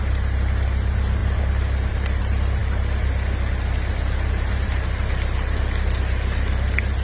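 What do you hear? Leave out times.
Heavy rain and fast-flowing floodwater rushing across a road: a loud, steady noise with a strong low rumble underneath.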